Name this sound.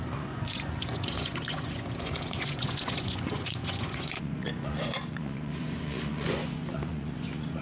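water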